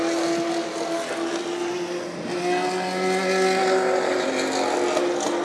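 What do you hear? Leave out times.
Historic 1970s–80s Formula One cars racing past at high revs, their engine notes slowly rising in pitch as they accelerate.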